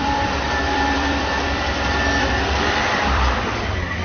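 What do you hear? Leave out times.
Garbage truck engine running steadily.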